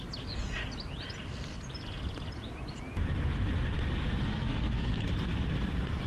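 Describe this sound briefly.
Outdoor garden ambience: songbirds chirping and twittering over a steady low rumble like distant traffic.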